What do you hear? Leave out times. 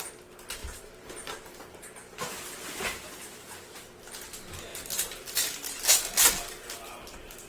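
Trading-card packs being opened and the cards handled.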